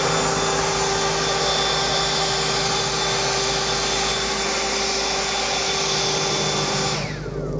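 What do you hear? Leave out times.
Greenworks 80V cordless jet leaf blower running flat out: a steady high whine from its fan over the rush of air.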